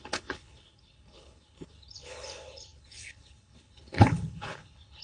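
A plastic drip-irrigation filter housing being handled and opened, with a few sharp plastic clicks at the start and one loud knock about four seconds in.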